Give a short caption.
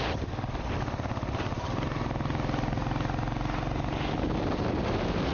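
Royal Enfield motorcycle engine running steadily at road speed, its exhaust heard close to the microphone.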